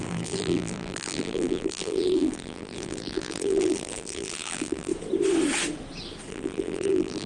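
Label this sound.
pigeon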